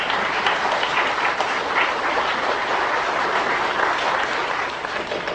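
Audience applause: many hands clapping in a dense, steady clatter that thins near the end.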